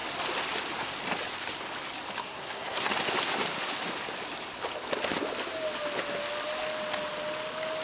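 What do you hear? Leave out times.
Heavy splashing and churning water as groupers thrash inside a seine net being drawn tight in a farm pond.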